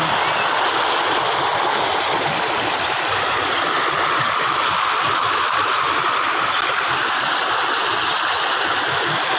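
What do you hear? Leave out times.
Muddy floodwater rushing and churning over an earthen bank in a steady torrent.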